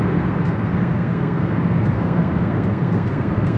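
Steady road and engine noise inside the cabin of a moving car: an even, low hum with no breaks.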